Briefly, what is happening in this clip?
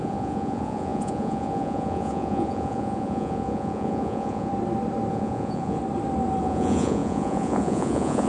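Tram running on its rails, heard from inside the car.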